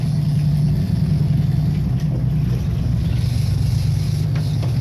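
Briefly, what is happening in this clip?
Sportfishing boat's engines running steadily under way, a low drone with the rush of wind and water over it.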